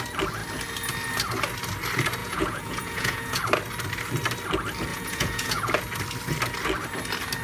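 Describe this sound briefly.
AmmoBot MK1 motorized progressive reloading press cycling continuously while loading 9mm Luger cartridges: a steady mechanical clatter full of sharp metallic clicks and clinks.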